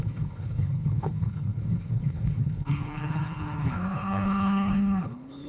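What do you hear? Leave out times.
A beef cow mooing.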